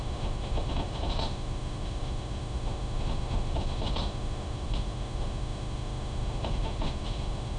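Computer keyboard being typed on, keystrokes coming in short bursts with pauses between them, over a steady low hum.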